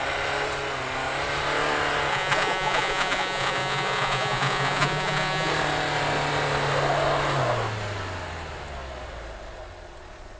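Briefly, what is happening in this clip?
Dacia Duster's engine revving hard and held at high revs as it pushes up a snowy slope under load.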